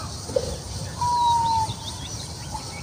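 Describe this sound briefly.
Wild birds calling: scattered short chirps and gliding whistles.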